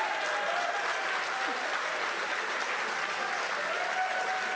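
Crowd cheering and applauding, with shouts and whoops, as the Falcon 9 first-stage booster lands on the drone ship.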